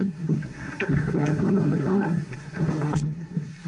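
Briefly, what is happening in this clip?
River water rumbling and slapping against the side of a boat, with irregular thumps, and wind buffeting the microphone.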